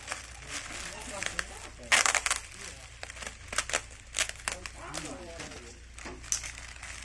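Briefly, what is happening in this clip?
Clear plastic bag crinkling and rustling as it is cut and pulled open by hand.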